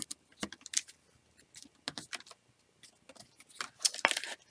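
Stiff, glued collage pages of a handmade book being handled and turned: faint scattered paper clicks and short rustles, with a longer rustle about four seconds in.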